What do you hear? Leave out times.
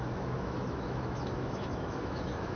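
Outdoor ambience: a steady low rumble of background noise.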